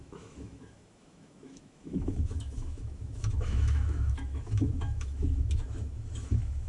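Gusty low wind rumble buffeting the microphone, dropping away for about a second near the start, with a few light clicks from hands fitting a screw under a lawn tractor.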